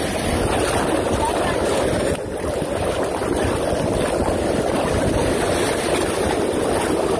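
Ocean surf breaking and washing in the shallows, with wind rumbling on the microphone.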